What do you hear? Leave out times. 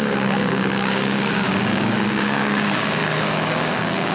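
Several compact demolition derby cars' engines revving hard at once, their pitch repeatedly rising and falling as the cars accelerate and back off, over a steady lower engine drone.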